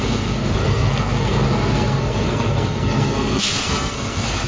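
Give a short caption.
Truck's diesel engine running inside the cab as the truck turns slowly across a lot.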